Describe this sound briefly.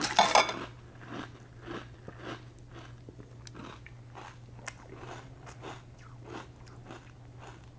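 Close-miked chewing of a mouthful of Frosted Flakes with crispy cinnamon basketball pieces in milk.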